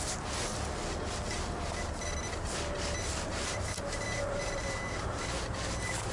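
Repeated scratchy rubbing and scraping, short strokes one after another.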